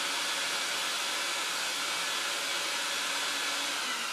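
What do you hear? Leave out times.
Vacuum motor drawing air and water out of a wet pillow, a steady rushing hiss with a faint whine.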